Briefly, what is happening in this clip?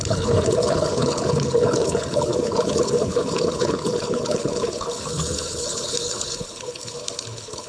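A scuba diver breathing through a regulator underwater.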